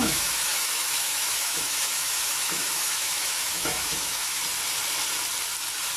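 Chopped onions and cherry tomatoes sizzling as they fry in oil in a stainless steel pot, stirred with a wooden spoon that knocks lightly against the pot a couple of times. A brief hummed voice sound right at the start is the loudest moment.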